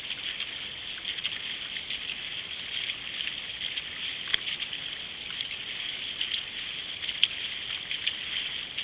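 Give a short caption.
Paddles of a nine-seat canoe digging in and splashing at race pace, with water rushing along the hull as a steady hiss.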